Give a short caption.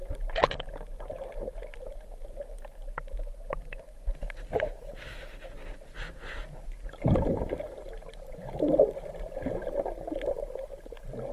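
Muffled underwater sound picked up by a camera in its housing during a night dive, with a steady dull murmur of water and scattered clicks and knocks, a few of them louder thuds.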